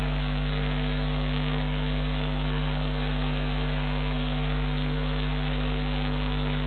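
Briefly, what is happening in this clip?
Steady electrical hum with a stack of overtones, over a constant even hiss, unchanging throughout.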